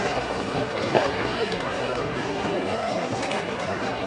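Background chatter of people talking outdoors, not close to the microphone, with one brief knock about a second in.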